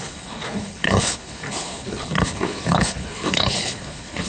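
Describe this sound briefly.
A pen of domestic pigs grunting, a dense run of short grunts overlapping one after another.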